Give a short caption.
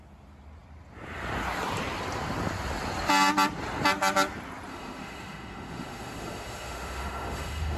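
Dual Grover air horns (1700 low, 1680 high) on an International 2574 dump truck, sounded in three short blasts.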